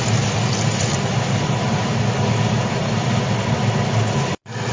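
Steady low rumble and hiss of a kadai of chicken and potato curry cooking over a gas stove burner, just after water has been poured in. The sound breaks off for an instant near the end.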